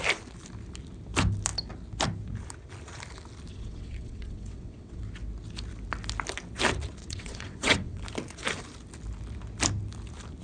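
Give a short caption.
Hands squeezing, pressing and stretching a large lump of glossy slime, giving irregular sticky clicks, pops and crackles.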